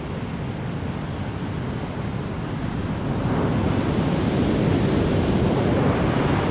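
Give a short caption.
Ocean surf: a continuous wash of breaking waves.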